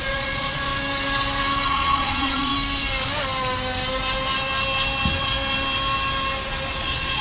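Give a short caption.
FT009 RC speedboat's brushless electric motor running at speed.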